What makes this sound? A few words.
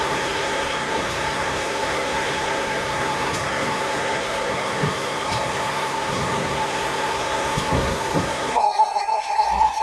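steam locomotive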